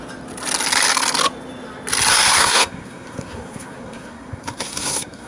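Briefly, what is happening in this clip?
Steel trowel scraping across a wet texture coating on a rendered wall, in a series of strokes.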